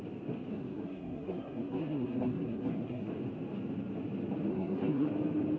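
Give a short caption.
Chicago, Aurora and Elgin electric interurban car running on the rails.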